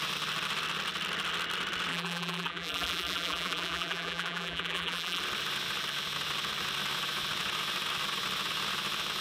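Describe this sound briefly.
Formula Ford single-seater's engine running hard, heard through its onboard camera. The revs rise and fall.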